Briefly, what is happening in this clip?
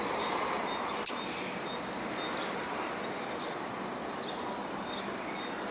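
Outdoor ambience.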